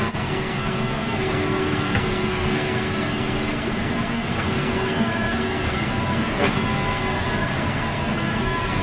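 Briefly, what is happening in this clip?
John Deere 6155R tractor heard from inside the cab, running steadily under load while it drives a PTO rotary topper through rushes. It is a continuous drone, with several steady whining tones over it.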